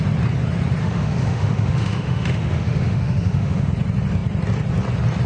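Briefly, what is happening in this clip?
A procession of touring motorcycles rolling slowly past one after another, their engines making a steady, deep, continuous rumble.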